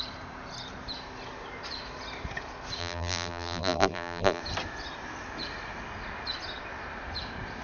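Two sharp knocks about half a second apart, near the middle: the Mini's bonnet being unlatched and raised. Behind them, small birds chirp repeatedly.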